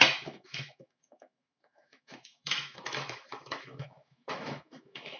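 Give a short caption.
A box of hockey trading cards being unpacked by hand: its tin is lifted out and handled.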